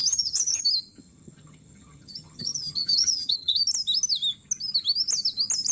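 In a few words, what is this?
leaf warbler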